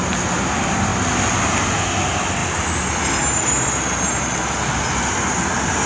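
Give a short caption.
Street traffic noise.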